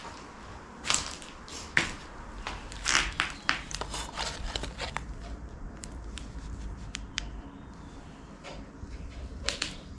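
Irregular crunches and clicks of footsteps on a floor littered with rubble and debris, thicker in the first half and sparser later, over a low steady rumble.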